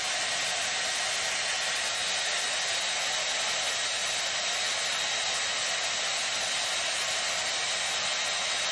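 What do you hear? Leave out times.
Hand-held hair dryer running steadily: an even rushing blow with a faint high whine.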